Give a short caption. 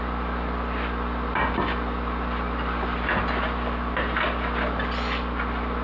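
A few separate knocks and clinks of a ceramic plate against a cast-iron skillet as a cake is flipped out of the skillet onto the plate.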